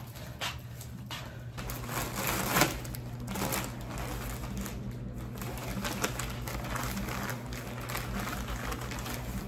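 Plastic poly mailer bag crinkling and tearing as it is opened by hand: a dense, irregular crackle, sharpest just before two and a half seconds in. A steady low hum sits underneath.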